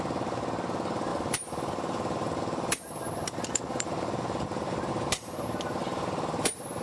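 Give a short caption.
Hammer strikes on a steel punch, driving handle holes through the hot tang of a forged knife blank on an anvil.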